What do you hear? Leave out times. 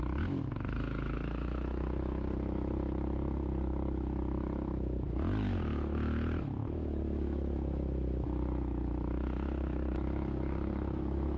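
Yamaha Raptor 700R ATV's single-cylinder four-stroke engine running under changing throttle, its pitch rising and falling, with a few short clatters along the way.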